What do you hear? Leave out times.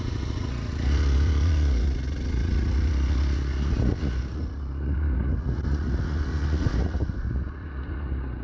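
Motorcycle engine climbing a wet off-road trail, its revs and load rising and easing unevenly.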